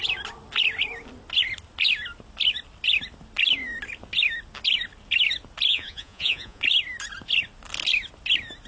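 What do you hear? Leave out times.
Budgerigar chirping.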